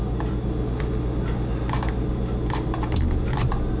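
Irregular clicks and taps of a computer keyboard and mouse, about nine in all, over a steady low hum.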